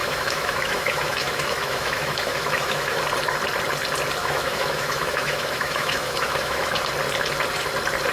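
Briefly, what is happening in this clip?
Duck karahi cooking under the lid of an iron karahi on a gas burner, bubbling and crackling steadily.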